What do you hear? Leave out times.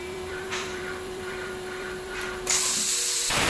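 CNC cutting torch on a gantry table, with a quiet machine hum and a few clicks.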